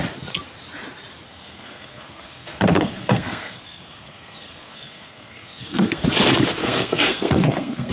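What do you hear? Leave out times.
Irregular rustling and knocking close to the microphone: a couple of short bursts early on.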